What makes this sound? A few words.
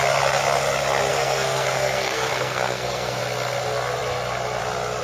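floatplane engine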